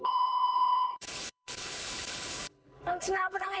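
TV test-pattern transition effect: a loud, steady, high-pitched test-tone beep for about a second, then two bursts of television static hiss. A woman starts speaking near the end.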